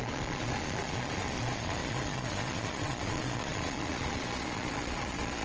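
Steady low machine hum under an even hiss, like a running room appliance, with a brief high hiss right at the start.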